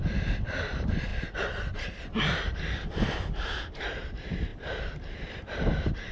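A person breathing hard, gasping while on the move, with regular footfalls about three a second.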